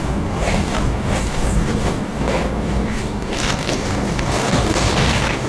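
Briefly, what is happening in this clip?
A duster wiping across a whiteboard in repeated scraping strokes.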